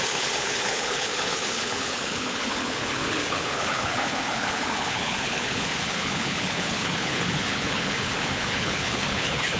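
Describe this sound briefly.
Baldwin 2-8-0 Consolidation steam locomotive No. 734 working a freight train as it approaches and passes.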